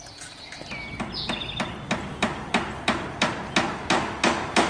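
A hammer striking steadily, about three blows a second and growing louder, as wire mesh is fastened to the wooden frame of a chicken run.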